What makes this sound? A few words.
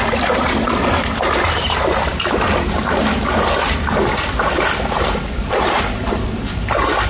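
swimming splash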